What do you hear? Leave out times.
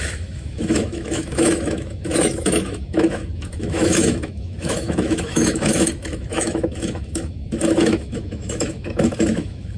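Hand tools clinking and clattering as they are rummaged through in a metal toolbox.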